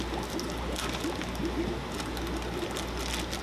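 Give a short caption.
Water trickling and splashing as fish shipping bags are emptied into an aquarium, with crinkles and clicks from the plastic bags. A low hum runs underneath.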